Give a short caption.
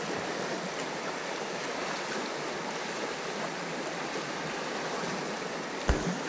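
River current rushing steadily over the riverbed.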